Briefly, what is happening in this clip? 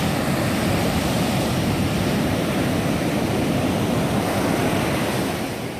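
Ocean surf.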